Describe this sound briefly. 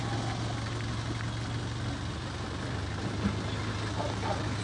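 A Nissan Urvan Escapade van's engine idling steadily, with a constant low drone.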